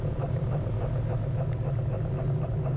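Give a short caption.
Onewheel electric skateboard rolling over city pavement: a steady low rumble from its single hub-motor wheel on the road, with a faint tone that rises and falls slowly in pitch.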